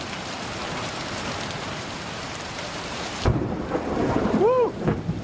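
Heavy rain pouring steadily onto a flooded alley. About three seconds in, a loud clap of thunder breaks in and rumbles on low to the end.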